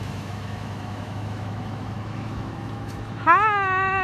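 A steady low hum with a faint hiss underneath. About three and a half seconds in, a voice starts on a long, drawn-out word.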